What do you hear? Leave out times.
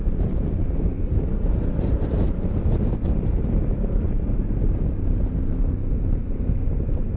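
Honda Africa Twin DCT's parallel-twin engine running at road speed, with heavy wind noise on the microphone.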